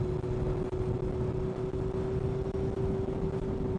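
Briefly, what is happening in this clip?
Motorcycle engine running at a steady cruise, heard from the rider's seat over a thick rush of wind noise; its steady note creeps slightly higher.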